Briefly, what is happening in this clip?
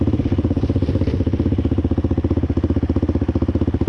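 Sport ATV engine running under load on a trail ride.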